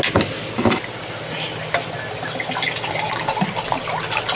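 A drinking glass set down on a tabletop with a knock, then water being poured from a plastic bottle into a glass.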